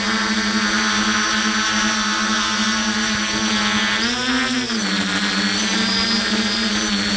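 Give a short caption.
Aphid X450 quadcopter's electric motors and propellers heard from its onboard camera.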